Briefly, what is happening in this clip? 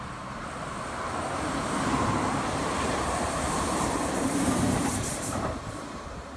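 Red RBS electric commuter train passing along the platform.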